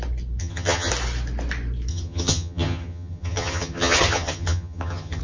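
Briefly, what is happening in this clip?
Packaging of a makeup brush set being opened.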